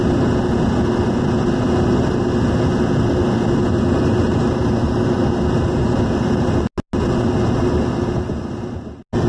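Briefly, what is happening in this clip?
Steady drone of engine and tyre noise inside a truck's cab at highway speed.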